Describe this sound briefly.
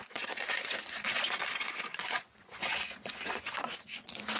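Cardboard box flaps and packing paper being handled as a parcel is unpacked: irregular crinkling, rustling and scraping.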